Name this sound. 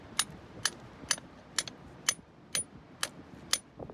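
hammer and chisel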